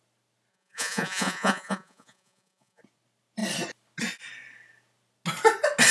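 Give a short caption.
Repeated coughing in about a dozen short bursts with pauses between them.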